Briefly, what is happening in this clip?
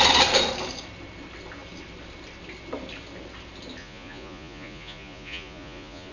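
Drill spinning a lawnmower engine's crankshaft in four bursts of whirring.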